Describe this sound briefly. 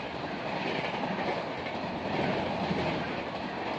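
Passenger train of red Indian Railways coaches running through a station at speed: steady rumble and clatter of wheels on rail, with a few louder swells as coaches pass.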